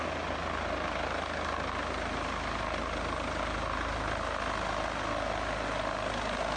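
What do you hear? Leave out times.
Air-ambulance helicopter approaching and descending to land on a helipad, its rotor and turbine running with a steady low beat.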